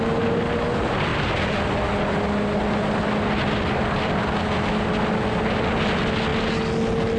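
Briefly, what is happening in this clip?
Sport motorcycle engine running at a steady cruising speed, its note drifting slightly up and down, heard from the bike itself under heavy wind noise on the microphone.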